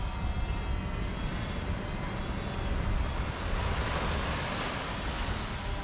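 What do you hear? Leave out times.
Wind buffeting the microphone over the wash of ocean surf.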